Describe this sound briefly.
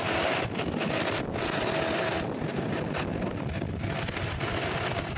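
Wind rushing over the microphone while a mountainboard's pneumatic tyres roll fast on asphalt downhill: a loud, steady rush with a faint hum that comes and goes.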